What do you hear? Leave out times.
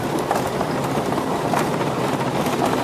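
Cannon Ball wooden roller coaster train rolling through a curve, its wheels rumbling steadily on the track with scattered sharp clicks and knocks.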